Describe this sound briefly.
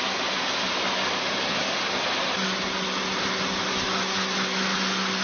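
Pressure washer running, its motor humming steadily under the hiss of the water jet hitting moss-covered roof tiles.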